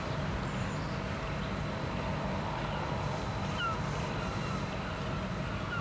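Small birds giving short chirps a few times, mostly about halfway through, over a steady low hum.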